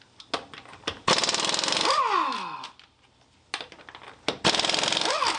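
Ingersoll Rand air impact wrench with a 7/8-inch socket spinning lug nuts off a wheel in two bursts, the second near the end; the pitch falls away at the close of each burst as the motor winds down. Short metallic clicks come between the bursts.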